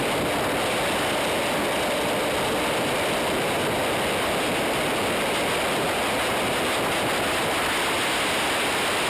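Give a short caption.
Loud, steady wind rush over a camera mounted on a Kawasaki ZX-10R sport bike riding at high speed, with no distinct engine note standing out.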